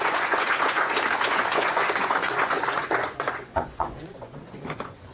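Audience applauding, the clapping dying away after about three seconds into a few scattered claps and a short low thump.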